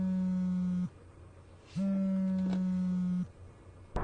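Mobile phone on a table buzzing with an incoming call: two long low buzzes of about a second and a half each, with a pause of about a second between them.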